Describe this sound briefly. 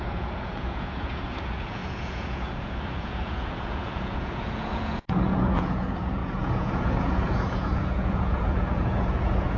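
Motorway traffic.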